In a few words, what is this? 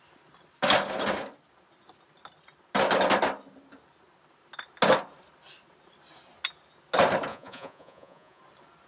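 bricks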